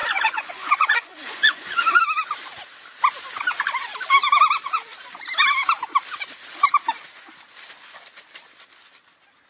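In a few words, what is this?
wild dog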